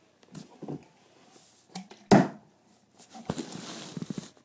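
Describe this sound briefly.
Plastic water bottles being handled and set down on a magazine on a wooden floor: several sharp knocks as bottles are placed, with rustling and crinkling of plastic between them.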